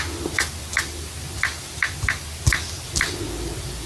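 Smartphone on-screen keyboard clicking as keys are tapped while typing a search: about nine short clicks at an uneven typing pace over a low hum.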